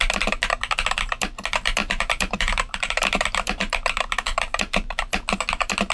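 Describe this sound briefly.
Fast, continuous typing on a mechanical keyboard with MMD Princess linear switches (53 g) in a stock CIY Tester68 board, capped with XDA-profile PBT keycaps: a dense, unbroken stream of key strikes.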